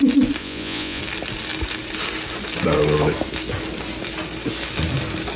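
Food frying in a pan, with a steady sizzle and a spatula stirring. From about six seconds in the sizzling gets louder as sliced turkey meat is turned over in a hot skillet.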